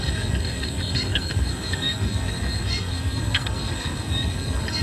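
Night insects, crickets among them, trilling in a steady, evenly pulsing high note, with scattered short chirps and a low rumble underneath.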